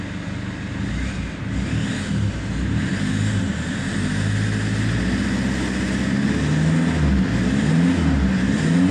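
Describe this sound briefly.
2009 Ford Ranger's 3.0-litre four-cylinder turbo diesel idling steadily, heard from the cab.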